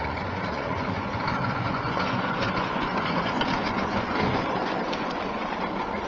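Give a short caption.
A model railway goods train running past close by.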